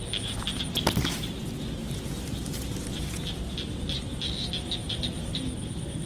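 Rapid, repeated high chirps from small outdoor creatures, over a low rumble of wind and handling on the microphone. About half a second in there is a loud rustle and knock as the camera brushes through grass.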